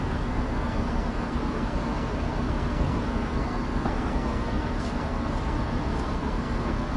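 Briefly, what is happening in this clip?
Steady diesel truck engine rumble while a crane truck's boom hoists a steel ramp frame off a trailer.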